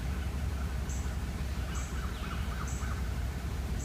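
Outdoor ambience: faint bird calls, with a quick run of short calls about two seconds in and a brief high chirp about once a second, over a low steady rumble.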